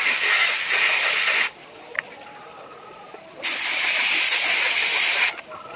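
Airbrush spraying paint, heard as two hisses of about two seconds each with a pause between them. A single sharp click comes in the pause.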